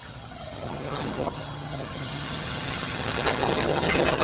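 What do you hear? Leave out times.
Jeep Wrangler JL Rubicon reversing off a rock.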